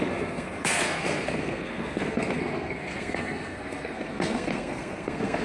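Fireworks and firecrackers going off all around: a continual crackle of many distant bangs, with louder sharp bangs at the start, about half a second in, and twice near the end.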